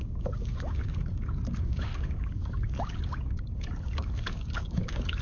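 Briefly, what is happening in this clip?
Small waves lapping and splashing against a kayak hull: irregular splashes, drips and gurgles over a steady low rumble of water.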